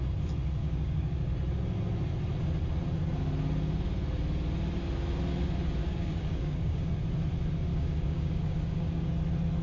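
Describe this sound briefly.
Chevrolet Nova's engine running under way.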